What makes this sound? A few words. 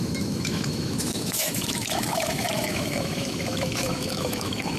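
pouring liquid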